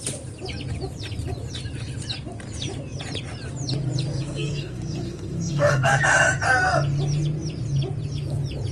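Domestic chickens: a rooster crows once about five and a half seconds in, lasting about a second, over a steady run of quick high cheeps and clucks.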